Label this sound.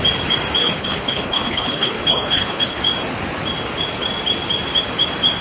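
chirping animal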